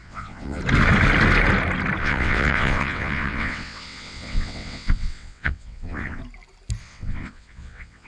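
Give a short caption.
Scuba diver breathing through a regulator underwater.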